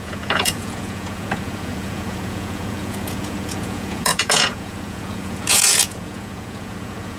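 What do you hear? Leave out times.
Printed fabric torn by hand into narrow strips.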